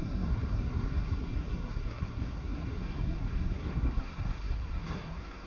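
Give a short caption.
A Yale forklift's engine idling steadily.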